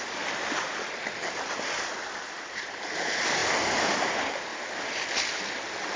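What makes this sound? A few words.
lake waves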